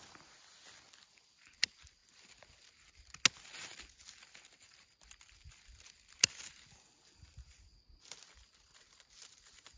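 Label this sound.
pruning shears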